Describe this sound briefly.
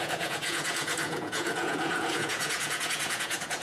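Folded sandpaper rubbed by hand in quick back-and-forth strokes along the edges of a knife's handle scales, rounding them off.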